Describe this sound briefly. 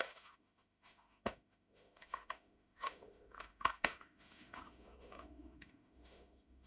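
Irregular plastic clicks, snaps and scraping as the black plastic housing of a Renault Laguna II key-card reader is prised apart by hand with a small tool.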